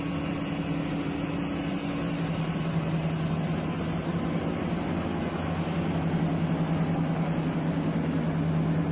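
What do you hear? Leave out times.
Heavy diesel engine of a large hydraulic excavator running steadily with a deep, even hum.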